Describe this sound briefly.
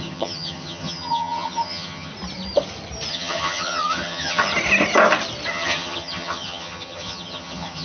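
Chickens clucking in the background with many short, thin chirps, and a few sharp knocks on a metal tabletop as young monkeys scramble over it.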